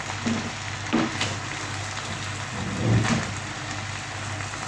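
Honey sauce with sesame seeds bubbling and sizzling in a frying pan, with a wooden spoon knocking against the pan a few times as chicken pieces are turned in it.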